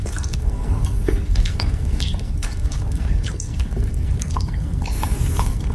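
Close-miked wet mouth sounds: licking whipped cream off a chocolate lollipop, with irregular wet clicks and smacks, beginning with the lollipop scooping cream from the bowl.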